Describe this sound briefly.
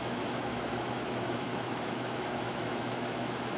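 A steady mechanical hum with a low, even drone and a constant hiss, unchanging throughout.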